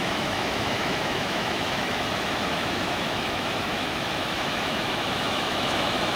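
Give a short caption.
Sea surf washing onto a rocky shore of black volcanic boulders: a steady, unbroken rush of waves.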